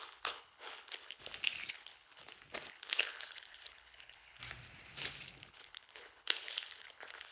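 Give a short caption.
Glossy slime with beads mixed in being squeezed, pressed and stretched by hand, giving off dense, irregular wet crackles, clicks and pops as trapped air bursts.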